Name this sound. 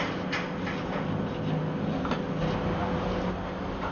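wood scraping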